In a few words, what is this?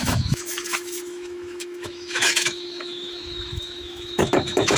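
trowel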